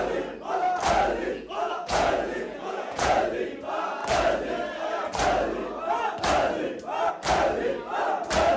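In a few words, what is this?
crowd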